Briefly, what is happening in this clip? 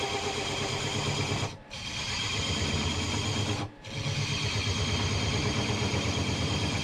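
Handheld tool bit cutting a spinning cast-iron tool-rest post on a woodturning lathe, with cutting oil applied.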